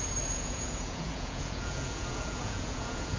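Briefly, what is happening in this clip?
Busy city street traffic: cars, vans, trucks and buses running and passing, with brief high-pitched squeals.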